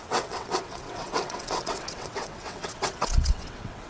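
Whole spices (cinnamon sticks, cardamom pods and cloves) tipped from a plate and scattered onto raw mutton in a large pot: a light, irregular patter of small clicks, with a low thud a little after three seconds in.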